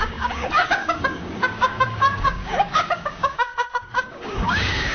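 A young woman laughing hard in rapid repeated bursts, ending in a longer drawn-out high squeal near the end.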